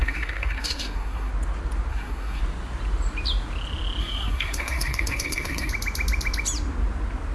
Hasenheide, Columbiadamm, Berlin - Nightingale, traffic and funfair noise
Hasenheide park, Berlin, this nightingale could not be disturbed by the approaching recordist... she continued singing further sounds of the near by funfair, distant traffic, etc.
(Sony PCM D50, DPA4060)